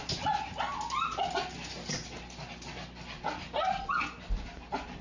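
A small dog whimpering and yipping faintly in short, scattered calls, with a few faint clicks.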